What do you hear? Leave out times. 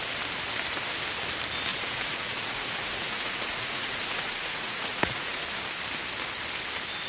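Steady rain falling on wet ground, an even hiss with a few sharper single drop impacts standing out.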